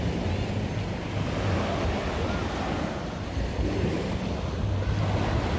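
Steady rush of sea surf and wind at the shoreline, an even noise with no distinct events.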